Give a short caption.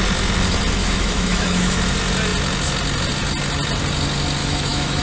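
City bus engine running, heard from inside the passenger cabin as a steady low drone with a broad rumble.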